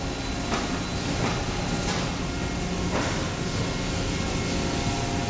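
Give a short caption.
495-ton Sumitomo injection molding machine running, a steady hum and hiss with sharp knocks and clunks here and there.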